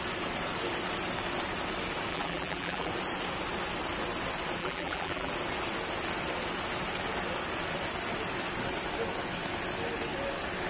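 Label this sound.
frying food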